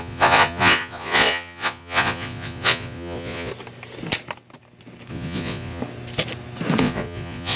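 PSA 9mm AR pistol firing single shots in an indoor range: four sharp reports, two about half a second apart near the start and two more spread over the next few seconds, with fainter clicks between them.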